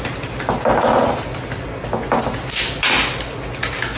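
Spatula spreading and patting a wet riced-cauliflower and egg mixture into thin rounds on a parchment-lined sheet pan: a few short scrapes and soft pats about a second apart.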